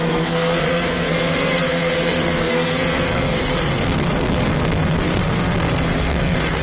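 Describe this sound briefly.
Syma X5C toy quadcopter's four small brushed motors and propellers whining steadily in flight, heard close up through its own onboard camera.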